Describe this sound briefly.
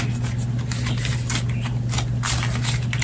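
Pokémon trading cards being handled and sorted by hand: soft, scattered rustles and taps, over a steady low hum.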